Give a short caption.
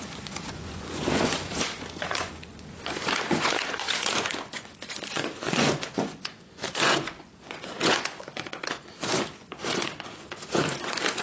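Plastic-bag filler crinkling and burlap sacking rustling as the sack is handled and its mouth is gathered and tied with twine: irregular crinkles and crackles coming in quick clusters.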